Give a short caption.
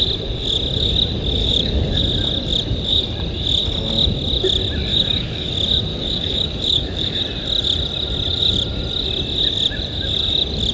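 Night chorus of crickets trilling steadily on one high pitch.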